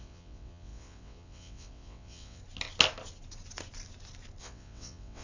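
Soft scratching and rubbing as a ballpoint pen draws along a flexible tape measure on a foam disc and the disc is handled, with one sharp click about three seconds in.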